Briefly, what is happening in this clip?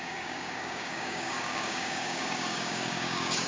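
Roadside traffic: trucks, cars and motorcycles passing one after another.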